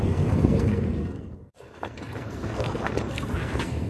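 Wind buffeting the microphone, with the wash of sea water. The sound drops out for a moment a little before halfway, then carries on.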